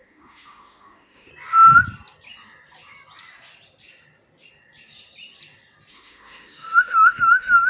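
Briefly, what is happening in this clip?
Caged myna calling.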